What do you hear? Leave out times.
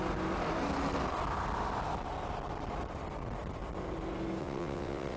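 Car engine droning steadily at highway cruising speed, heard from inside the cabin over tyre and wind noise.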